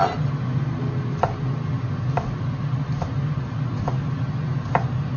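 Kitchen knife slicing through a sausage and knocking on a wooden cutting board, about once a second, over a steady low hum.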